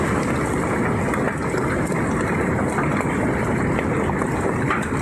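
Heavy hailstorm: a steady, dense roar of egg-sized hailstones pelting leaves, branches and the ground, with a few sharper individual hits.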